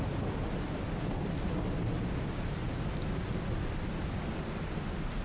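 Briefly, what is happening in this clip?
Steady rain with low rumbling thunder.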